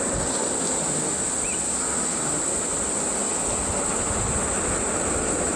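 Insects droning steadily at one high pitch, with a faint low rumble underneath.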